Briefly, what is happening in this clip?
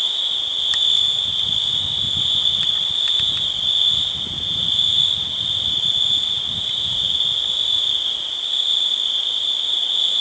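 Crickets trilling in one steady, continuous high chorus.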